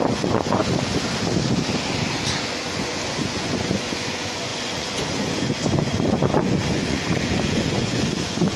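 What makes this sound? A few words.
wind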